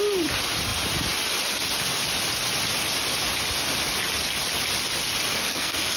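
Heavy rain falling steadily, water streaming off the edge of a tiled roof and splashing onto the ground.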